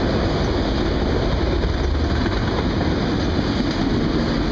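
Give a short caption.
Freight train's cars rolling past close by: steady wheel-on-rail noise and rumble from the passing cars.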